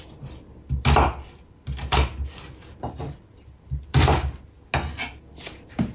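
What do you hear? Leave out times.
Knife cutting food on a cutting board.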